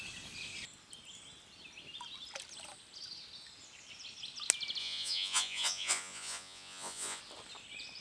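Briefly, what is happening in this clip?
Woodland birds singing.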